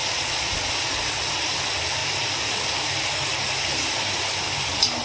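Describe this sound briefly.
Potato sticks deep-frying in hot oil in an iron kadai: a steady, even sizzle.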